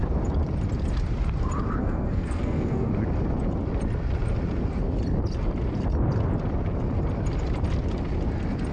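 Steady rush of wind buffeting the camera microphone as a mountain bike descends a packed-dirt trail at speed, knobby tyres rolling over dirt and small stones, with scattered clicks and rattles from the bike.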